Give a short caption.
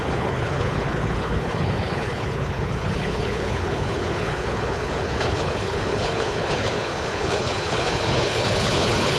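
London Underground S-stock trains running along the tracks with a steady rumble and a faint high whine.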